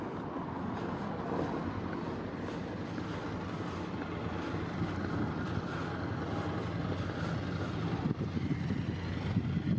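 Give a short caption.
Road traffic going by alongside.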